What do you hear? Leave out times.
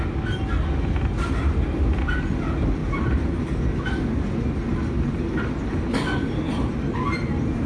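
Seoul Metro 4000-series electric subway train under way: a steady rumble of wheels on rail with scattered clicks and knocks from the track and a faint whine from the traction equipment.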